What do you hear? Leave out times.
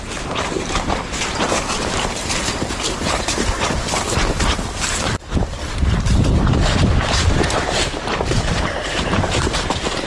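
Footsteps walking through wet grass and mud, an irregular run of soft thuds and rustles.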